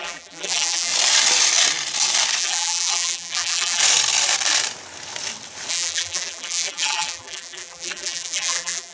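Granular mineral cat litter poured from a plastic bag into a cut-open plastic bottle: a steady gritty hiss from about half a second in to about five seconds, then a few shorter pours, with the plastic bag crinkling.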